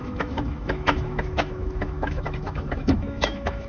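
Irregular light metallic clicks and knocks as a VW Beetle swing-axle gearbox is raised on a jack up into the chassis.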